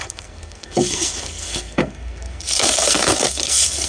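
Plastic bubble-wrap sheet crinkling for about a second near the end as it is pulled off the top of a beehive, after two sharp knocks about one and two seconds in.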